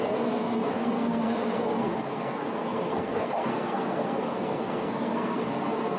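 Tokaido Shinkansen N700-series train pulling out and drawing away at low speed: a steady rumble of wheels on rail with a low motor hum that fades after a couple of seconds, and one sharp clack near three and a half seconds in.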